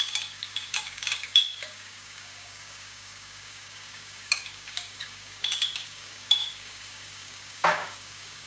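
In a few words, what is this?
stirring spoon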